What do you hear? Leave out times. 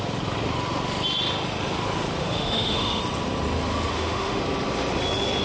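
Motorcycle engine running steadily while riding, with road and wind noise; a few brief high-pitched tones sound over it.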